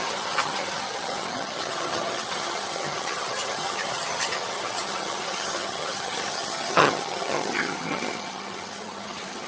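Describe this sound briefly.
Canister vacuum cleaner running steadily as a floor is vacuumed.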